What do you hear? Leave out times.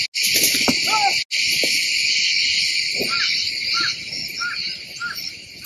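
Insects chirping steadily.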